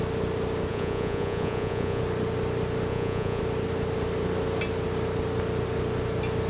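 A steady hum with one held mid-low tone over a faint, even hiss, unchanging throughout, with a couple of faint ticks near the end.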